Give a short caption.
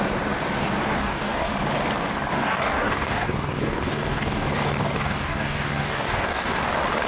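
Single-engine Aérospatiale AS350 Écureuil helicopter in flight: the main rotor beats steadily under a high, thin turbine whine.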